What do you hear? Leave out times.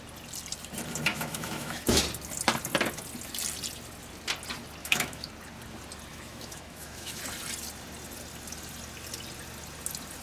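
Tap water running into a stainless steel sink over raw pork being rinsed and scraped with a knife, with a few sharp knocks and clatters of meat and tools against the sink. A steady low hum runs underneath.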